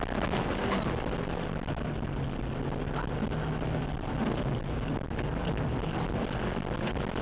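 Suzuki 4x4's engine running steadily under load, heard from inside the cabin as it climbs a rough track, with scattered knocks and rattles from the body over the bumps.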